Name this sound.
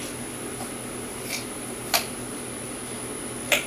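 carrot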